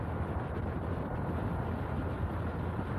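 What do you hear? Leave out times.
Beta Alp single-cylinder trail motorcycle running at a steady road speed, its engine note mixed with heavy wind rush on the microphone.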